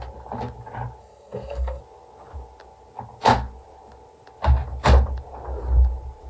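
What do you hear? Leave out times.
Paper trimmer and cardstock being handled while a red cardstock strip is cut.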